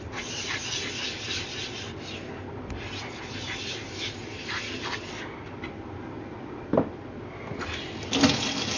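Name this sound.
water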